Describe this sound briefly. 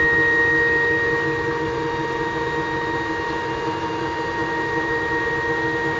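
Astro-Physics Mach2GTO mount's motors slewing at 1200x speed.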